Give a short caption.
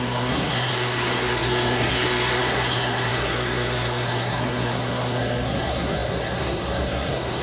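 Small petrol engine of a motorized backpack sprayer running steadily at constant speed, its level swelling slightly a few times.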